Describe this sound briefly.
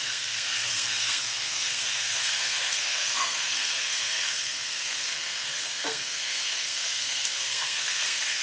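Banana flower and potatoes frying in a steel kadai as a steady sizzling hiss while they are stirred, with a few light taps of the spatula against the pan.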